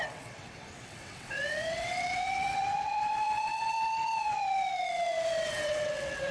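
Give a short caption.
A loud siren sounds a fast up-and-down yelp.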